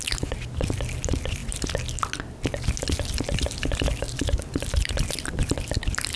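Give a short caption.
Close-miked ASMR trigger sounds: a quick, irregular run of soft clicks and crackles right at the microphone, with no whispering.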